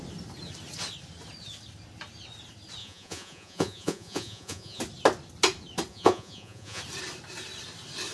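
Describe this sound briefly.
Sharp metal knocks from a hand-operated steel hollow-block mould being worked and tamped, coming in runs of several knocks.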